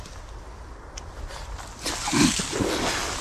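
Footsteps crunching through dry leaf litter toward a fallen camera, over a low wind rumble on the microphone, with a short voice sound about two seconds in.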